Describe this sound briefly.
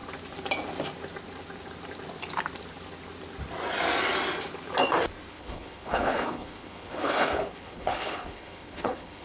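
A metal utensil scraping a pot and clinking against glass canning jars while thick balsamic onion jam is spooned into half-pint jars, in short scattered scrapes with a few brief ringing clinks.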